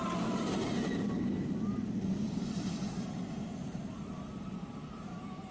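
Fury 325, a Bolliger & Mabillard steel giga coaster, its train rushing past on the track with a low rumble that peaks about half a second in and then slowly fades. Riders scream near the start.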